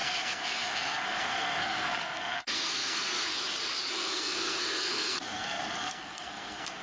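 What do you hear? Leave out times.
Pillar drill running, its bit cutting through stacked steel plates: a steady motor whine with the hiss of the cut.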